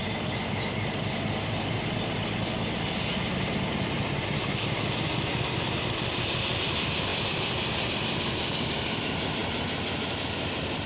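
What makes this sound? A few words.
diesel locomotive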